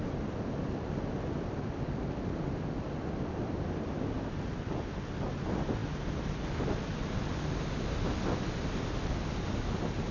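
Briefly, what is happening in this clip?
Airflow rushing over the microphone of a wing-mounted camera on a flying radio-controlled Transall C-160 model.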